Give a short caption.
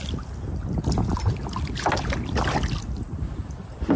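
Water splashing and sloshing around a plastic kayak over a steady low rumble.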